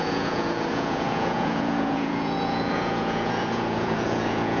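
Kawasaki R160B subway train rolling slowly into the station and braking to a stop: a steady electric hum and whine from its propulsion over the rumble of steel wheels on rail.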